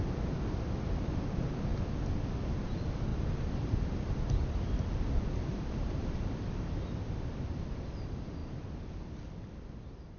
Unusual calm day in the forrest near WCS research station, almost no wind.
"Karukinka is a private park, austral and remote, located on a peninsula of Tierra del Fuego, at the southern tip of Chile. Is difficult to access, but its almost infinite 300,000 hectares are open to those who wish to venture between their ancient lenga beech forests, its always snowy mountains and lush wetlands with native flora and fauna."